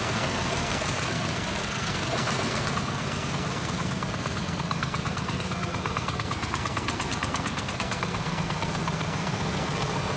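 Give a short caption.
Vintage tractor engines running steadily, with a dense low-pitched rumble that holds without a break.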